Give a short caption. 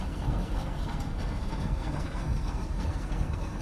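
Tractor towing a round baler, its engine and the baler running steadily as it drives away, the sound fading gradually.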